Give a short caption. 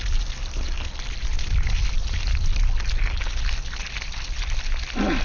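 Water from a garden hose's watering wand pouring and splashing onto the soil around young vegetable plants.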